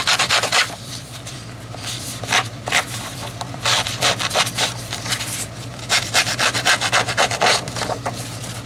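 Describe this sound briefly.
Edge of a sheet of brown cardstock scraped with a small handheld distressing tool.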